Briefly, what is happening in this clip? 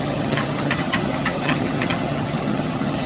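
JCB 3DX backhoe loader's four-cylinder diesel engine running steadily under load while the backhoe digs and dumps earth. Scattered knocks and scrapes come from the bucket and from falling soil and rocks.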